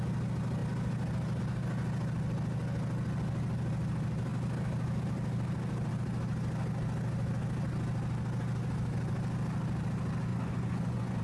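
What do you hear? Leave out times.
Pratt & Whitney R-985 nine-cylinder radial engine running steadily with its propeller, heard from the open cockpit of the biplane, on its newly replaced number two cylinder.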